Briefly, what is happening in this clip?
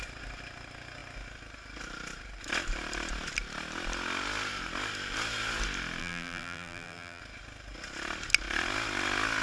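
Dirt bike engine revving hard, its pitch climbing and dropping again and again as the rider accelerates and backs off. A few sharp knocks and clatters come from the bike over the rough ground.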